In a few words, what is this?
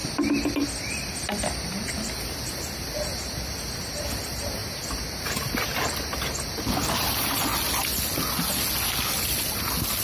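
pouring liquid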